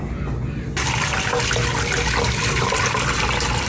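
Strained seafood stock poured from a pot through a cheesecloth-lined mesh strainer into a pot below: a steady pour of liquid that starts about a second in.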